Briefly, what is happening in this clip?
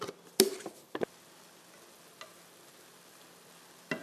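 Kitchen clatter: a wooden spoon knocking and scraping in a metal pan of bulgur and vermicelli, with scattered clinks and knocks of pots and dishes.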